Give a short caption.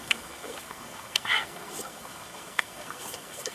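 Shallow stream water trickling, with two short pitched voice-like calls.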